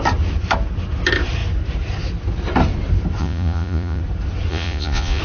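A bristle brush sweeping metal key shavings off the clamp of a key-cutting machine, a scratchy rubbing, with a few light clicks of handling in between.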